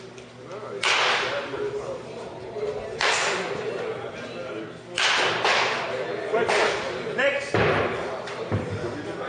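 Baseball bat hitting balls in an indoor batting cage: a series of sharp cracks roughly every two seconds, each ringing on briefly in the large hall.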